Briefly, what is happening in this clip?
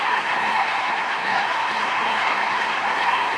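Double-decker express train coaches passing on the near track: a loud, steady rush of wheels on the rails.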